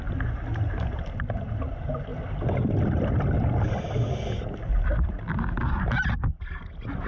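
Scuba diver breathing through a regulator underwater: exhaled bubbles rumble and gurgle past the microphone, with one short hiss of an inhale about three and a half seconds in.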